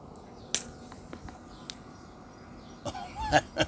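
A few faint clicks and smacks, then from about three seconds in a short voiced sound followed by laughter in quick, even pulses, about four a second.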